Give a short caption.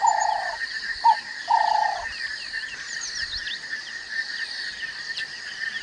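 Bushveld wildlife sounds.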